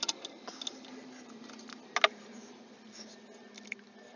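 Steel parts of a Holbrook lathe's feed reverse gear assembly being handled and fitted together: a few light clicks and scrapes, then one sharp metallic click about two seconds in as the dog clutch sleeve goes onto the shaft between the bevel gears.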